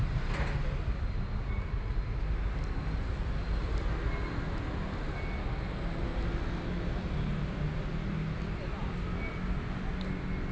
Sec., Neihu Rd., Neihu Dist. - walking on the Road
walking on the Road, Traffic Sound
Binaural recordings